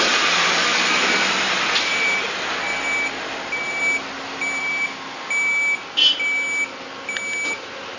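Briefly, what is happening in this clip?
Heavy diesel machinery running.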